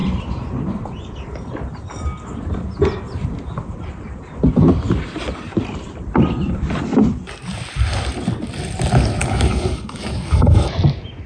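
Glass bowls knocking and clinking several times, and a dry granular ingredient pouring out of a small glass bowl into a large glass bowl with a steady hiss for about three seconds near the end.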